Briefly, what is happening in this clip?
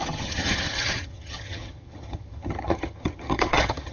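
Plastic wrapping and cardboard of a Topps Finest trading card box being torn open and handled, with scattered crackles and clicks.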